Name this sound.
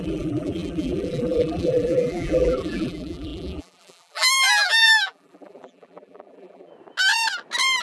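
birds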